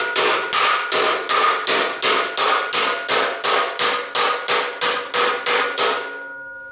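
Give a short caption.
Hammer blows on a steel checker plate clamped in a vise, bending its edge over.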